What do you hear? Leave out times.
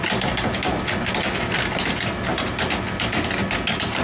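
Typing on a computer keyboard.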